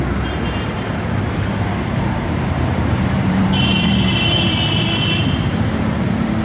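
Road traffic rumbling steadily in the street, with a high-pitched tone that lasts about two seconds, starting around three and a half seconds in.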